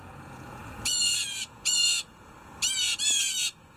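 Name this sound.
blue jay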